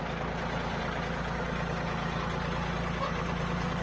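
Yanmar 1145 tractor's diesel engine running steadily while it pulls a five-shank subsoiler through the soil.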